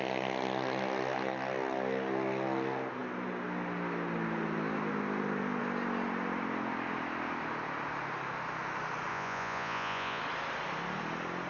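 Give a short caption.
Street traffic: an engine passes close by.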